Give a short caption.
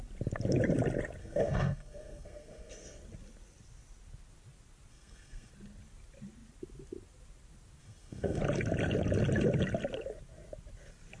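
Muffled water noise picked up by a camera's microphone held underwater while snorkeling.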